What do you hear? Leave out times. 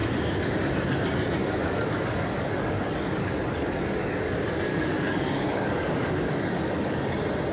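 Freight cars (boxcars, covered hoppers and tank cars) rolling past: a steady rumble and clatter of steel wheels on the rails.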